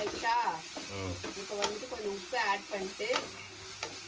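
Food sizzling as it fries in a pan, with a spoon stirring and scraping through it and a few short pitched squeaks and clicks.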